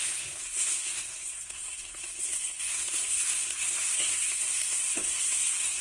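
Crushed garlic, dried red chillies and curry leaves sizzling in hot oil in a metal kadai as a steady hiss. Light scrapes of a perforated steel spoon stir them, frying the garlic towards crisp.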